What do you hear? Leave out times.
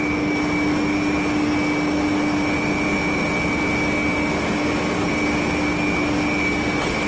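Pellet plant machinery running steadily: a loud constant drone with a steady high whine and a lower hum.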